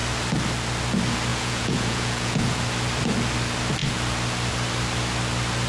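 Six footsteps of hard-soled shoes on a hard floor, an even walking pace of about one step every 0.7 s, stopping about four seconds in. Under them runs a steady hiss and low hum.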